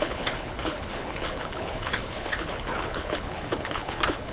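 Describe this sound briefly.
Newborn puppies suckling at their mother, a faint, busy stream of small wet clicks and smacks.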